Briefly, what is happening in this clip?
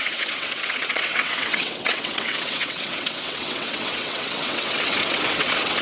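Mountain bike tyres rolling over a gravel dirt road: a steady gritty hiss that swells and fades, with a few sharp clicks.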